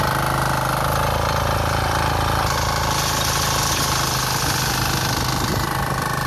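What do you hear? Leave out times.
Small engine of a hand-held brush-cutter wheat reaper running steadily as its blade cuts standing wheat.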